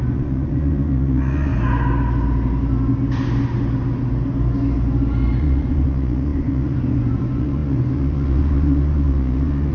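Steady low machine hum, with a brief higher pitched sound about two seconds in and a short hiss a little after three seconds.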